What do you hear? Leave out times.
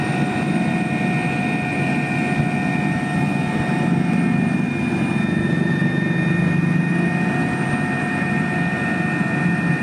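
Helicopter cabin noise in flight: a steady engine and rotor drone with high, constant turbine whines over it.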